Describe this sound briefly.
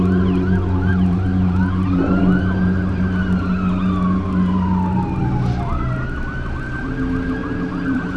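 Several sirens sounding at once: slow wails rising and falling in pitch overlap with rapid yelping sweeps, over a steady low hum.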